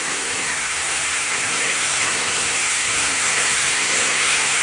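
Grated beetroot sizzling steadily in ghee in a frying pan.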